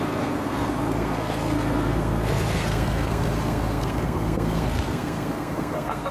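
Wind on the microphone and sea water against the breakwater, under a steady low hum. There is one sharp click about four seconds in.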